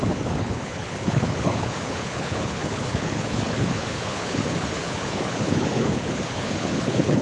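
Rough sea surf breaking on the shore, a steady rushing wash, with strong wind buffeting the microphone in uneven gusts.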